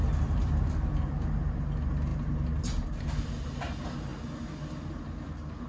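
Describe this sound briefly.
Alexander Dennis Enviro400H MMC hybrid double-decker bus running, heard from inside on the upper deck: a low drive rumble with a whine from its BAE hybrid electric drive falling in pitch, getting quieter as the bus slows.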